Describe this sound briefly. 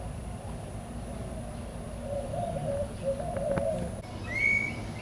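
Birds calling outdoors.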